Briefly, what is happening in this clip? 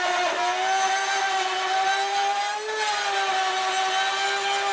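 Table-mounted router running with a loud, steady high whine while a 3/4-inch straight bit cuts a ledge along a wooden board. Its pitch sags briefly a few times as the bit takes load in the wood.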